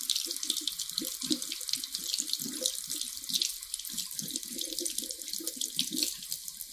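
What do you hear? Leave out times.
Kitchen tap water running into a sink and splashing over a vacuum filter being rinsed by hand, with uneven splashes as the filter is turned in the stream.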